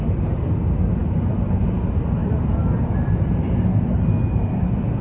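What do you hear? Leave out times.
Steady low rumble of jet aircraft and ground equipment on an airport ramp, with faint short whistling tones now and then above it.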